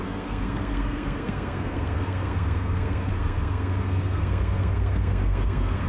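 Street traffic noise with a steady low engine rumble from a nearby vehicle, growing slightly louder.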